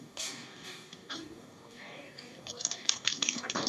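Cooking water draining from a stainless steel pot through its lid into a second pot, faint at first, then a run of quick spattering clicks in the last second or so.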